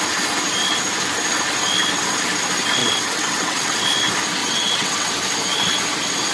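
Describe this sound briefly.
Tropical forest at night.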